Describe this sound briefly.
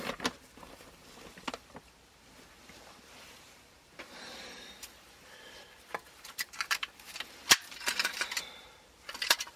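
Gloved hands handling wooden snap traps on a gravel crawlspace floor: irregular scraping, rattling and small metallic clicks and clinks from the traps' wire bars and springs, with stones shifting underfoot.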